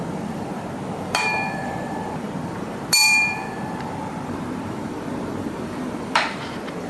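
Gold metal tuning fork with cylindrical weights on its prongs, struck twice and ringing with several steady tones that die away over about a second, the second strike louder. Near the end comes a single short, sharp click with no ring.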